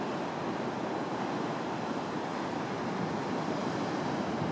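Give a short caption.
Heavy ocean surf surging and churning through a narrow rock chasm under a sea arch.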